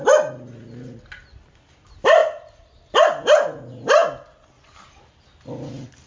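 A dog barking, six sharp barks that each drop in pitch: two at the start, one about two seconds in, then three more in quick succession.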